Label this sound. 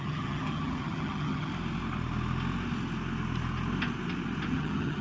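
backhoe loader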